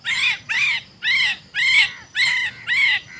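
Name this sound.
myna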